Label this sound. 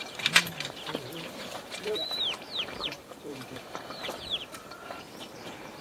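knocks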